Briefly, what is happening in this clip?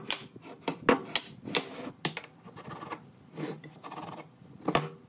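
Wooden pieces and tools being handled, giving sharp, irregular knocks and clatters, sometimes several in quick succession.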